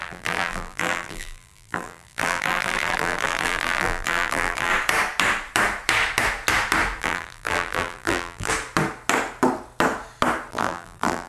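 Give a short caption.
A toddler walking in hard shoes.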